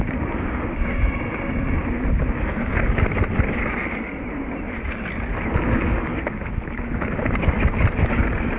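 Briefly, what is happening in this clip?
Wind buffeting the microphone over the rumble and rattle of a mountain bike's tyres rolling on a dirt trail, swelling and easing in loudness.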